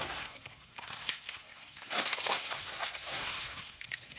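Hooked largemouth bass splashing at the surface beside a boat as it is fought in, with the loudest cluster of splashes about two seconds in.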